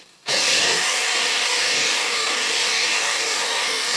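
Blue Ridge cordless rotary cutter's motor switching on about half a second in and running steadily as its spinning blade cuts through thick corrugated cardboard.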